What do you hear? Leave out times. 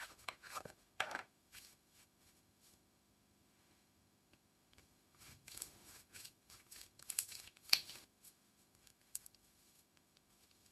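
Glossy glitter slime being pulled and stretched by hand, giving a run of sharp sticky clicks and pops.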